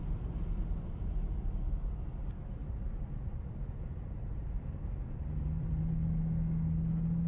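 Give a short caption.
Chrysler Valiant CM's 265 Hemi straight-six heard from inside the cabin while driving, a steady engine drone over road rumble.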